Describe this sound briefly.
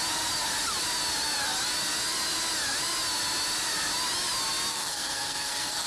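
FPV quadcopter's brushless motors and propellers whining, several pitches wavering up and down together as the throttle changes, heard close up from the drone itself.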